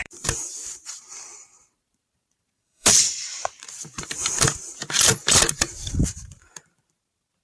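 Rifle shots: a sharp crack about half a second in, the loudest shot about three seconds in, then a quick string of cracks between about four and a half and six and a half seconds.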